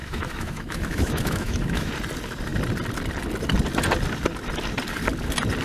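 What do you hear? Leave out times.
Scott Genius mountain bike riding fast down a rough dirt trail: wind rumbling on the camera microphone over the crunch and rattle of tyres and bike on rocks and ruts, with many small knocks.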